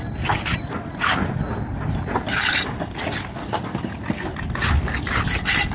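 Brick-laying work: trowels scraping mortar and knocking on bricks in a series of short, irregular scrapes and taps, the loudest scrape about two and a half seconds in.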